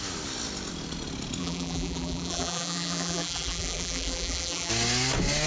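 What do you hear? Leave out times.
Petrol chainsaw idling.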